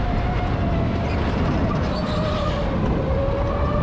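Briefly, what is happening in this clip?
Electric go-kart running at speed: the motor's whine rises and falls in pitch as the kart speeds up and slows, over a steady rumble.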